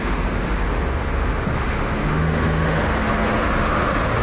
Beitou, Taipei - At the restaurant
At the restaurant entrance, Ordering, Traffic Noise, Binaural recordings, Sony PCM D50 + Soundman OKM II